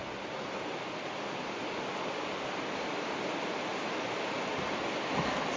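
A person breathing out steadily close to the microphone, a long even hiss that slowly grows a little louder.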